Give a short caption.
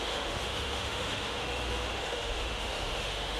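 Garden-railway model train running on outdoor track: a steady whirring whine from the locomotives' electric motors and rolling wheels.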